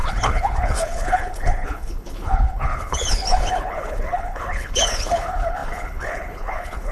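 Belgian Malinois whining, a string of faint wavering whines with a couple of higher squeaky ones.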